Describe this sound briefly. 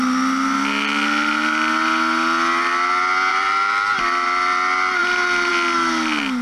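2005 Yamaha R6's inline-four engine at high revs, heard from on board at track speed: the engine note falls off and climbs again as the bike slows and accelerates, with four gear changes marked by sudden drops in pitch, over a rush of wind.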